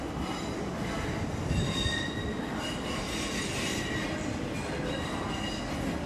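A train moving over station track with its wheels squealing: several high squeal tones come and go over a steady rumble.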